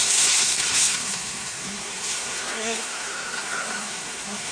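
Honeybees buzzing around an opened bee package, single bees now and then flying close with a short hum. A brief rustling noise in about the first second is the loudest thing.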